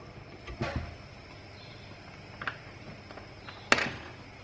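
A few short knocks and clicks from test probes and a multimeter being handled on a wooden workbench; the sharpest knock comes about three and a half seconds in.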